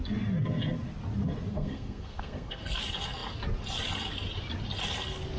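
Diesel fuel pouring from a fuel can's spout into a Kubota BX23S tractor's fuel tank, gurgling in swells about once a second.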